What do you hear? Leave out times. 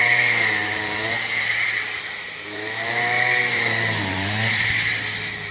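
Small engine of a homemade rice-cutting mower running steadily.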